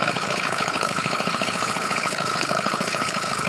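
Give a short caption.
DLE two-stroke gasoline engine of a 47% Pilot-RC Decathlon model airplane idling steadily with the propeller turning.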